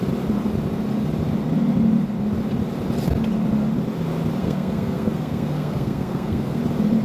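Mercedes-Benz truck's diesel engine running steadily at low revs, heard from inside the cab as the truck is manoeuvred slowly in reverse to park.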